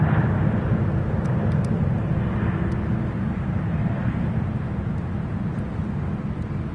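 Boeing 747's four turbofan engines droning steadily on final approach with the landing gear down, a low rumble that slowly grows fainter.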